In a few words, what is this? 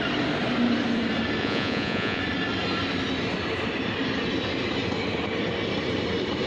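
passenger train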